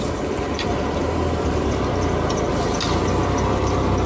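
Big wok of seafood braised pancake strips with squid cooking in liquid: bubbling and sizzling over a steady low rumble, with a few sharp clicks.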